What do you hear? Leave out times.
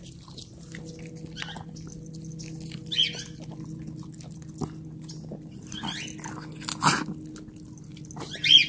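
Dogs crunching and chewing raw asparagus stalks.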